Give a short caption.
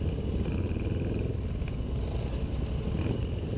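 Motorcycle engines running at low speed as a line of cruiser motorcycles and a Honda PCX scooter ride slowly in procession, a steady low rumble that stays even throughout.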